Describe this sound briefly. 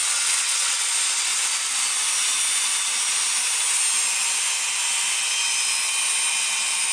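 Bosch router motor running freely with no bit in the collet, a steady high-pitched whine and hiss that holds at an even speed.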